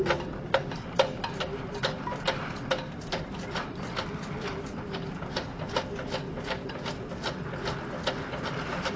Howling flagpoles, Pirita Harbor Tallinn
flagpoles knocking and howling in the wind on the Pirita Harbor